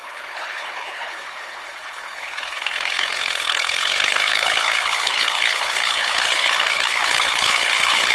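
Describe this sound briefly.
An MTZ-80 tractor's D-240 diesel engine, heard from inside the cab, running steadily under load while it pulls a three-bottom plough through sod, with a whine above the engine note.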